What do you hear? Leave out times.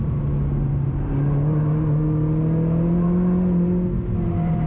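Lotus Elise S220's supercharged four-cylinder engine with a Stage 3 Lotus exhaust, heard from inside the cabin, pulling hard on track. It starts abruptly after a moment of silence and holds a steady note that climbs slowly in pitch.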